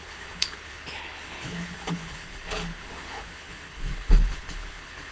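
Small scattered clicks and taps from hands working weft yarn through a tapestry loom's warp and handling a pointed weaving tool, with one louder dull thump just before the end.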